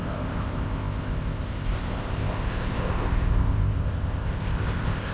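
Road traffic on a town street: a steady wash of vehicle noise, with a low rumble that grows loudest a little past the middle, as a vehicle passes close.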